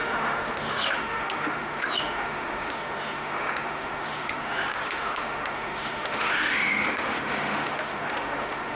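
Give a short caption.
House sparrows at a seed feeder: a few short, sharp chirps.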